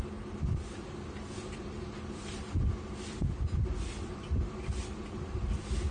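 A person chewing a fried snack close to the microphone while picking at food in a plastic bowl with the fingers: scattered soft low thumps over a steady low hum.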